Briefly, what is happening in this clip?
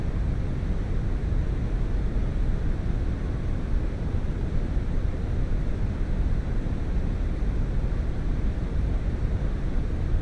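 Steady, loud low rumbling noise with no distinct events or pitch.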